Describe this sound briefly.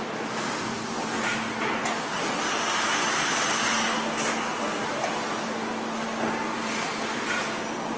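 Factory-floor machinery noise.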